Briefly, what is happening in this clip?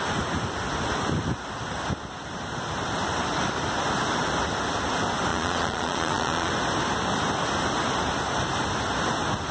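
Steady rushing of a tall waterfall pouring into its plunge pool.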